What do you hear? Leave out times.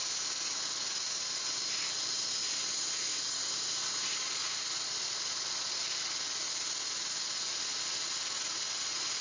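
Er,Cr:YSGG dental water laser running, its air-water spray making a steady, loud hiss as it works inside a tooth for root canal treatment.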